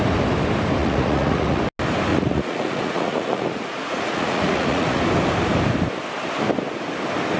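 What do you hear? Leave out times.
Large ocean waves breaking, a steady roar of surf with wind rumbling on the microphone.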